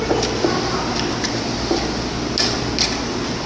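A wooden match struck against the striker strip of a matchbox: a short scrape about two and a half seconds in, then a louder scrape near the end as it catches alight, with faint ticks of small handling sounds between.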